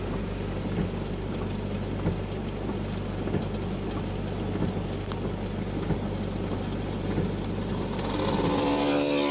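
Inside a car's cabin stuck in traffic in the rain: a steady low engine hum with faint regular ticks about once every second and a quarter. Near the end another vehicle passes close by on the wet road, its engine note and tyre hiss swelling to a loud peak and then fading.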